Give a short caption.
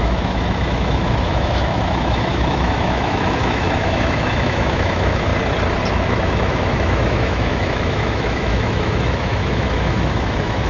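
Scania R 560's 16-litre V8 diesel idling steadily, heard close to the truck's cab and front.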